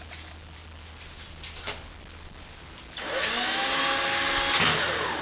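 A few light clicks from the door's control box, then the cordless drill that powers the automatic coop door starts about three seconds in. Its motor spins up to a steady whine, runs for about two seconds, gives a sharp click and winds down.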